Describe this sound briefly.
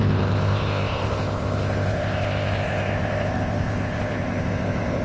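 Caterpillar 256C skid steer loader's diesel engine running as the machine is driven and turned, its engine speed rising and falling.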